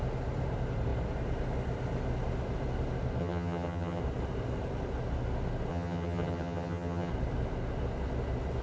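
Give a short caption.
Mobile crane's diesel engine running steadily with a low, even hum while it holds a concrete panel aloft.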